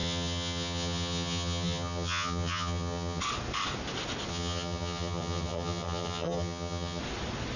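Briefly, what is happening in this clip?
A sponge rubbing along the edge of a wooden table top.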